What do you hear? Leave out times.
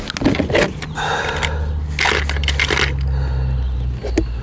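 Clicks, knocks and rattles of a plastic tackle tray being handled and lead jig heads picked through by hand.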